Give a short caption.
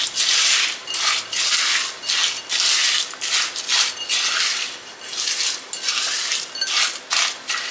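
Silicone spatula stirring and folding rolled oats and walnuts into cookie dough in a glass bowl.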